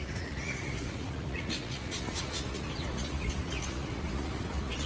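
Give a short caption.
Birds chirping now and then over steady outdoor background noise.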